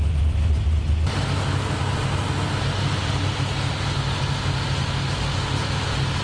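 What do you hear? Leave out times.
Small-block Chevy V8 in a swapped S-10 idling steadily with a deep low rumble. The sound changes abruptly several times between a brighter, hissier mix and a heavier bass rumble.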